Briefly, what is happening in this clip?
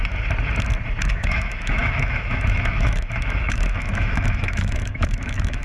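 Dogsled moving fast over packed snow: a steady low rumble and hiss from the runners, with small knocks and rattles from the sled.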